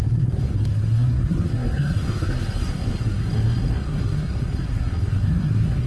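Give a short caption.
Close street traffic: the low running of car, jeepney and motorcycle engines.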